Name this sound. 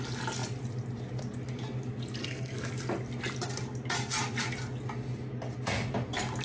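stirring pot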